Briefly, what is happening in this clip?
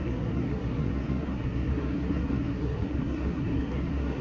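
Massey Ferguson 5S.145 tractor running steadily, heard from inside the cab.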